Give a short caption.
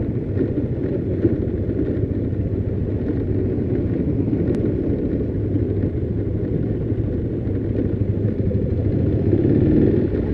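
Motorcycle riding at low speed, heard from on board.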